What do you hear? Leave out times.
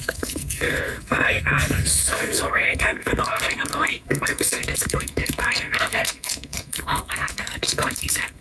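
Whispering close to the microphone, broken by many small sharp taps and clicks of long fingernails on a clear plastic pump bottle.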